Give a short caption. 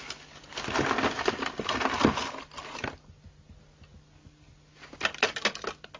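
Clattering handwork.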